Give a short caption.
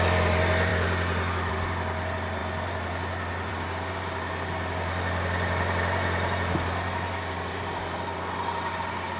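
A 2003 Honda CB750 Nighthawk's air-cooled inline-four idles steadily just after being started, through its factory 4-into-2 exhaust, with the revs rising briefly a couple of times.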